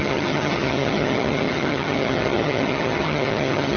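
Roll packaging machine for toilet paper and kitchen towels running steadily: a continuous mechanical din of conveyors and drives with a constant hum, with no break or change.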